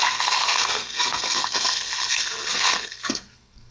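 Clear plastic wrapping crinkling and rustling in the hands as a shot glass is unwrapped from it, stopping about three seconds in.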